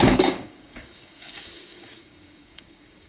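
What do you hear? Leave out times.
Handling noises of a screwdriver working the truck screws out of a small metal model-locomotive chassis.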